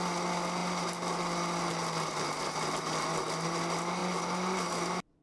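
Electric mixer grinder running at speed, its steel jar grinding peanuts, coriander and green chillies into chutney; the motor hum dips slightly midway, then the grinder is switched off about four and a half seconds in and stops abruptly.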